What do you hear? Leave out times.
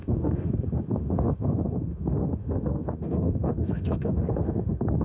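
Kilauea lava fountain erupting: a loud, continuous low rumble broken by irregular crackles and pops.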